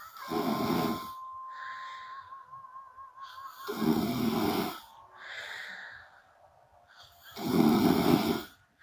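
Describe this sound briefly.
A young woman snoring in her sleep.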